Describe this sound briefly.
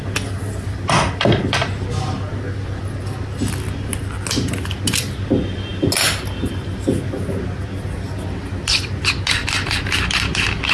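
Small hard objects and packaging being handled: scattered clicks and knocks.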